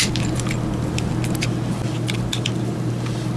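Plastic shell of a Nissan smart key fob being pulled apart by hand: one sharp click as the snap-fit halves come apart, then a few faint plastic clicks and taps as the pieces are handled.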